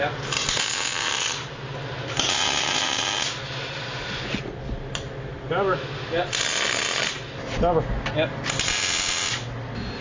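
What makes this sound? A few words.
MIG welder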